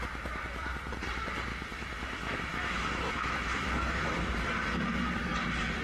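Ice hockey rink sound during play: a steady low hum with a patter of clicks, skates scraping on the ice and distant voices, growing louder over the last few seconds as players skate in toward the net.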